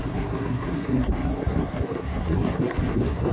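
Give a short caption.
Speedboat engine running out at sea, with water and wind noise.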